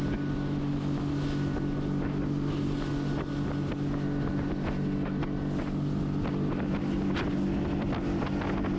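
Outboard motor of a Highfield Sport 390 rigid inflatable boat running steadily at cruising speed, with loud wind noise on the microphone.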